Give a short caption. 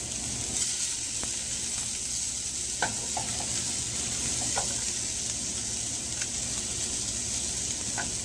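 Sea scallops and flour-dusted flounder fillets searing in hot oil in a stainless steel sauté pan: a steady, even frying sizzle, with a few light clicks.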